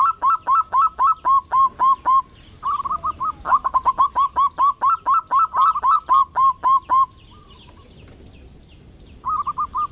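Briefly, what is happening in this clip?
Zebra dove (perkutut) singing.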